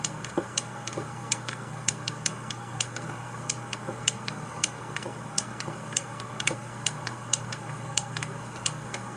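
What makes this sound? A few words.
stylus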